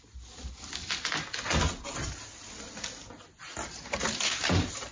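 Large cardboard box being opened by hand: cardboard flaps scraping and rustling with scattered clicks, and two loud knocks, one about two seconds in and one near the end.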